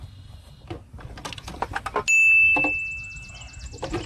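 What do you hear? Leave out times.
A few light knocks.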